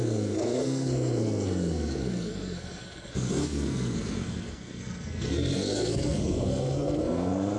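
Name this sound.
car exhaust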